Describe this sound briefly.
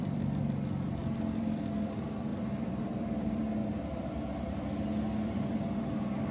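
Diesel engine of a 2010 Nova Bus LFS articulated city bus running under way, its note stepping up and down as the bus pulls through its gears.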